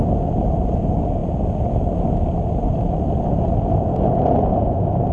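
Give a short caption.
Wind rushing over the microphone of a camera carried in paraglider flight.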